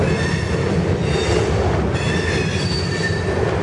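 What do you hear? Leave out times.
Covered grain hopper cars of a freight train rolling past: a steady rumble of steel wheels on rail, repeated clicks as wheels cross rail joints, and high-pitched squeals that come and go.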